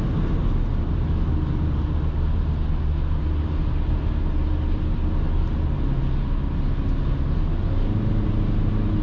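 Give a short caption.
Cabin sound of a 2021 VW Passat 2.0 TDI's four-cylinder turbodiesel at autobahn speed: a steady low engine drone under tyre and wind noise while the car slows from about 130 to under 100 km/h.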